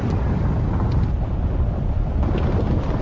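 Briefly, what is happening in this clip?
A SsangYong Rexton SUV driving slowly over a gravel track, a steady low rumble mixed with wind buffeting on a camera microphone mounted outside the vehicle.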